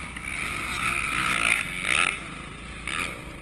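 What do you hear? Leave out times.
Dirt bike engine revving up and down again and again as it is ridden round a motocross track, heard from a helmet-mounted camera.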